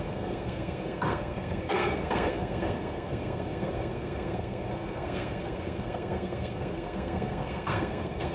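Covered skillet of chicken and bell pepper sauce simmering on a gas stove beside a pot of boiling pasta water: a steady bubbling. A few short sharp clicks break it, the loudest about one and a half seconds in and another near the end.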